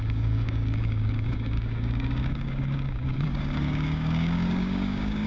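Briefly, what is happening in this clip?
Suzuki TL1000 V-twin motorcycle engine heard onboard on a track lap, with wind rushing over the microphone.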